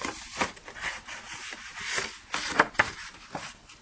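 Sheet of drawing paper folded into a paper popper, rustling and crinkling as it is handled and refolded, with a few sharp little crackles of the creases.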